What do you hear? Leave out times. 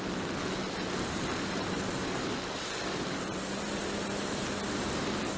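Motor and propeller of a radio-controlled Piper Cub model in flight, heard from its onboard camera: a steady droning tone under loud wind rush on the microphone.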